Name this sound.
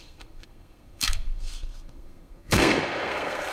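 rifle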